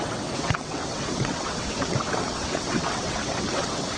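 Steady rushing of river water over a weir, an even hiss that dips briefly a little over half a second in.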